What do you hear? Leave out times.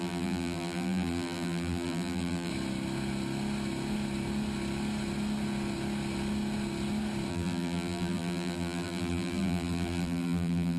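Off-road vehicle engine running steadily while riding along a sandy trail.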